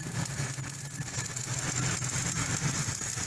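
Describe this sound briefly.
Electric arc welding on steel: the arc crackles and hisses steadily.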